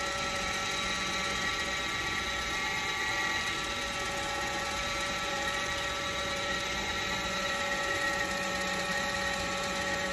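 Kitchen Mama battery-powered handheld electric can opener running as it drives itself around the rim of a can, cutting the lid: an even, steady motor whine with no change in pitch.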